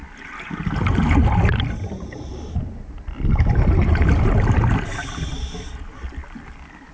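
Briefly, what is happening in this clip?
Scuba diver breathing through a regulator underwater.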